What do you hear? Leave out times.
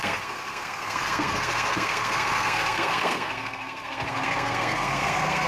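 Side-loading garbage truck working at the kerb, its engine and hydraulics running steadily, with several sharp knocks as the arm grabs and handles the wheelie bins.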